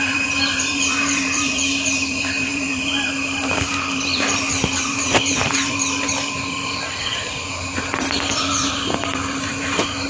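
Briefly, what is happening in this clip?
Outdoor garden ambience with birds chirping in short repeated series over a steady faint hum.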